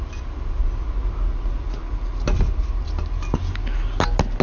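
Handling noise: a steady low rumble with scattered clicks, and a quick run of three sharp knocks about four seconds in.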